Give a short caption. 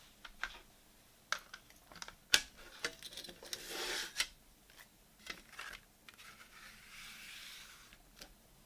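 A CD and its plastic jewel case being handled.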